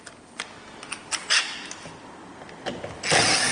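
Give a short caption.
A few light clicks as a driver bit is taken from a plastic bit case and fitted.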